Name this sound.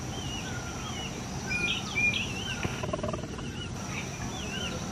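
bird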